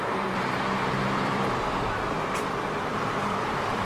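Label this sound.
traffic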